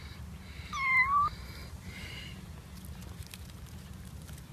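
A kitten meows once, a short high-pitched call about a second in that dips and then rises at the end.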